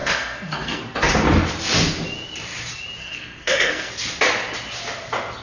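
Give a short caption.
A series of irregular knocks and clicks.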